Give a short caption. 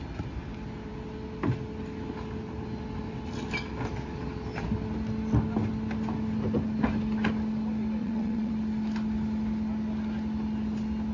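Rear-loading garbage truck running at the curb: a steady engine hum with frequent clattering knocks and bangs as wheeled trash carts are tipped and bulky items are thrown into the hopper.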